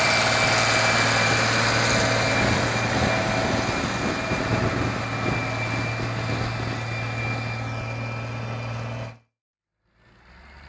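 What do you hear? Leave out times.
Landini 12500 tractor's Perkins six-cylinder diesel engine running steadily under load while pulling a two-furrow reversible plough deep through wet soil.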